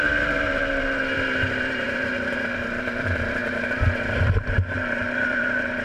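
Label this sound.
snowmobile engine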